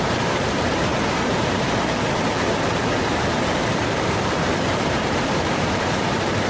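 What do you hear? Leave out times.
Steady rushing of flowing water, even and unbroken.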